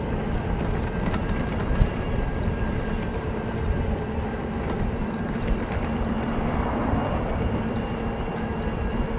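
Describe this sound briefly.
Bicycle riding along a paved trail: a steady rolling hum from the tyres, with rapid light ticking throughout.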